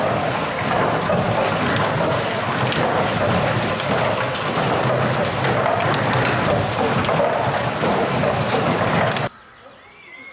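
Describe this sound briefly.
Old wooden mill machinery running: a loud, steady rush of water mixed with irregular wooden knocking from the gearing and stampers.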